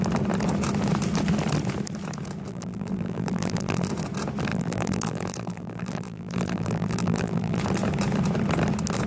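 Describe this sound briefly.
Riding noise picked up by a bicycle-mounted camera: a steady rush of wind and tyre noise, with a dense clatter of small knocks from the bike. It eases briefly a couple of times.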